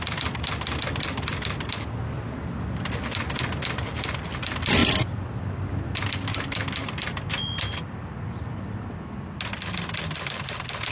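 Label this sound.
typewriter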